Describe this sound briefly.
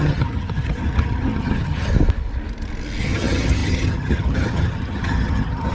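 Cannondale Scalpel-Si mountain bike riding fast down a dirt trail: wind rumbling on the microphone, tyres running over dirt, and sharp rattles and knocks from the bike over bumps.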